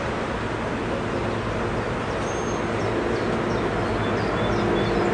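A steady low mechanical drone with a faint held tone, growing slightly louder toward the end, with small birds chirping high above it.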